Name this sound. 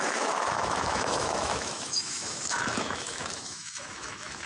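footsteps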